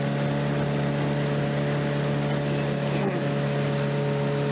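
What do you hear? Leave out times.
Small outboard motor running steadily under way, pushing a fishing boat along.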